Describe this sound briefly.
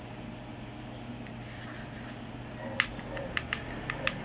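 Fingernails and fingers clicking and tapping on a small plastic toy hand mirror as it is handled.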